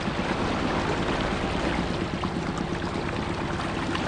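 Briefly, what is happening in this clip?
Small outboard motor idling at low throttle with a fast, even low putter, with water trickling and lapping against the aluminium hull of the tinny.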